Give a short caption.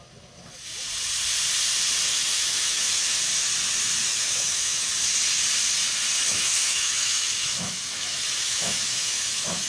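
Energie 507 steam tank locomotive starting away with its train.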